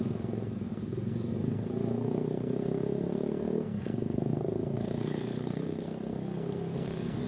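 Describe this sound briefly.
Street traffic: motorcycle and car engines running steadily as vehicles pass close by.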